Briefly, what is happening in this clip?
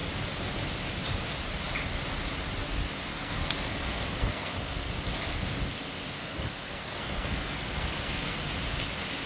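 Hail mixed with heavy rain pelting a road, a steady dense hiss of falling ice and drops with a few louder hits here and there.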